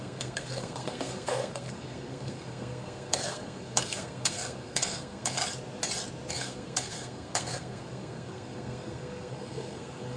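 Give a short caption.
A steel spoon stirring thick fruit custard in a steel pot, clinking and scraping against the metal.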